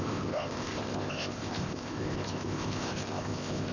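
A 4x4 driving along a rough, muddy dirt track, heard from inside the cab: steady engine and road noise as the vehicle jolts over the ruts.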